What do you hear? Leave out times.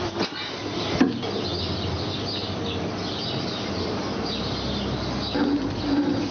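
Metal knocks, clinks and handling noises as an ER32 collet chuck is fitted and tightened onto a lathe backplate.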